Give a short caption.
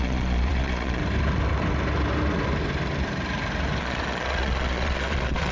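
2019 Audi A3's engine idling, heard from the open engine bay.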